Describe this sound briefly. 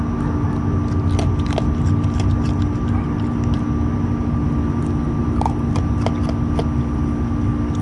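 Raccoon crunching dry food pellets from a metal bowl, with irregular sharp crunches and clicks throughout, over a steady mechanical hum.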